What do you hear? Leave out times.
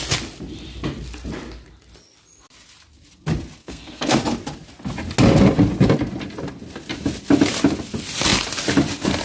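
Thin plastic grocery bags and frozen-food packets crinkling and rustling in irregular bursts as they are handled and unpacked.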